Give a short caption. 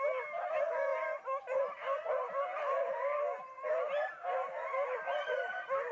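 A pack of beagles baying in full cry, many voices overlapping without a break, as the hounds run a swamp rabbit.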